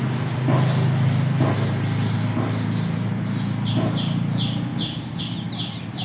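Baby chicks peeping: repeated high cheeps that fall in pitch, about two a second, growing stronger from about halfway through, over a steady low hum.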